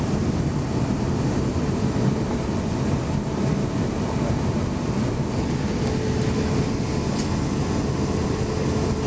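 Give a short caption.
Steady cabin noise of an Airbus A350-900 taxiing, heard inside the cabin, its Rolls-Royce Trent XWB engines at low taxi power with a faint steady hum.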